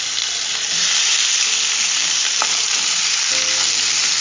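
Raw goat meat sizzling as it fries in hot oil with onions in a non-stick pan, stirred with a wooden spatula, giving a steady sizzle with a few light taps and scrapes.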